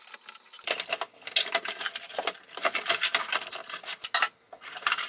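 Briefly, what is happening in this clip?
Wires and cables rubbing and scraping, with small plastic clicks and knocks, as they are handled and pulled through a plastic electrical enclosure.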